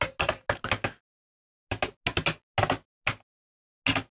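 Computer keyboard keystrokes: a quick run of taps, a second run about two seconds in, and a single tap near the end.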